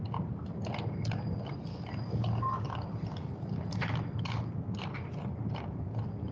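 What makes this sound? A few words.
clicks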